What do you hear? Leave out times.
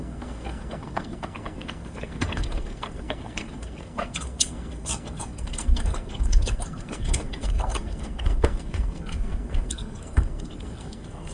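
Close-miked chewing and biting of spicy tteokbokki rice cakes, with many short wet mouth clicks, louder and busier in a couple of stretches.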